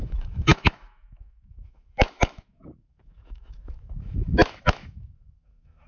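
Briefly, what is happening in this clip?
Pistol shots from a 9mm major Open-class SPS Vista Star 2011, fired in quick pairs and singles, well over a dozen in all. A low rumble fills the gaps between strings.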